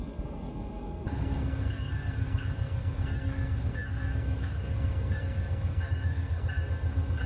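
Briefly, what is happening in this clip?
Freight cars rolling past with a steady rumble.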